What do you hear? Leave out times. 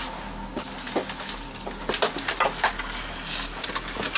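Footsteps on old, rotting wooden floorboards and scattered debris: irregular knocks and crunches.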